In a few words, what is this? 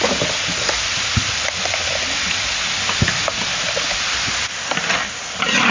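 stir-fry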